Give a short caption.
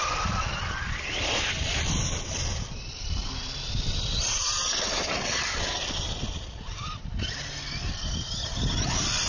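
Remote-control Vaterra Halix monster truck driving on a wet street and through puddles: the motor whine rises and falls with the throttle under a hiss of tyres and water spray. The sound swells loud several times as the truck passes.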